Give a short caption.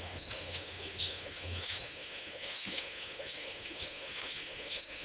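Bamboo being split into thin strips with an itak (bolo knife): scattered sharp knocks and cracks. A bird calls in quick runs of short high chirps over a steady high hiss.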